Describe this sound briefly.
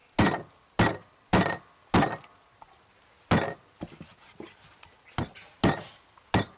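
A cleaver chops through a raw duck's bones and meat onto a wooden chopping block: about twenty sharp, hard strikes at an uneven pace.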